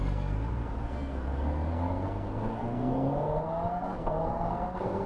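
Superbike engine accelerating hard, its pitch climbing steadily for about four seconds, over a low rumble of road and wind noise.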